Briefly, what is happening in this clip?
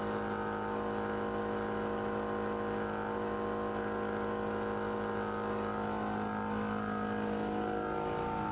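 Honda 20 hp V-twin engine running steadily as it drives a generator head.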